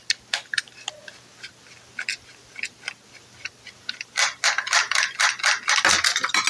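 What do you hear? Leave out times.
Hand reassembly of a plastic battery-powered toy train engine with a screwdriver: a run of small clicks and rattles from plastic and metal parts and screws.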